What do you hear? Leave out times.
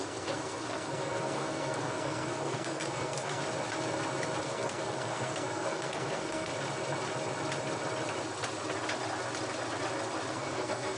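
South Bend 11 metal lathe running, its spindle turning a steel chuck back plate while a boring bar single-point cuts the internal spindle thread.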